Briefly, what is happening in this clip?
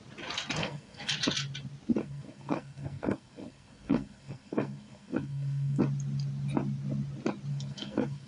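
Close-miked chewing with the mouth closed.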